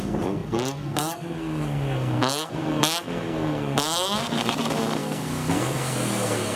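A vehicle engine being revved in several quick blips, its pitch sweeping up and dropping back each time, with a few sharp cracks in between. It settles to a steadier running note near the end.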